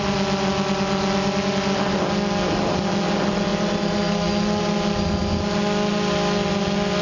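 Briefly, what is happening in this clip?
A drone's electric motors and propellers whining steadily, picked up close by the camera on board, as several pitched tones.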